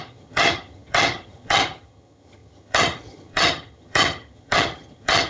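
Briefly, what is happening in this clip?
Hand hammer striking a hot bar of S7 tool steel on an anvil.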